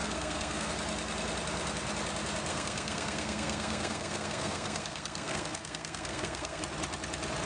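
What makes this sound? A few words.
car engine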